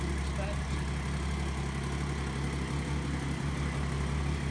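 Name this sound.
motorcycle engine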